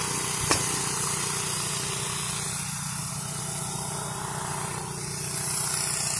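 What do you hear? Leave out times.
A motor drones steadily.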